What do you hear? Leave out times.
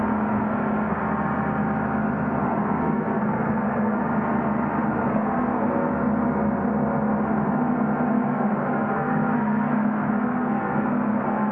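Large portable gong played continuously, ringing as a steady, dense wash of many overlapping tones with a strong low hum and no single strikes standing out.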